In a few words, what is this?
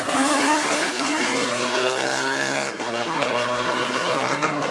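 motorcycle engine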